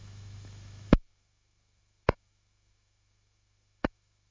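No recorded sound, only playback noise from a silent film transfer. A steady electrical hum with hiss cuts off with a sharp click about a second in, and two more sharp clicks follow over a fainter hum.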